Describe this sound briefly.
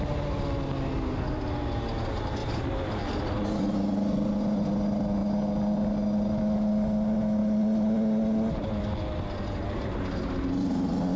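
Beta RR 50cc two-stroke engine running while the bike is ridden.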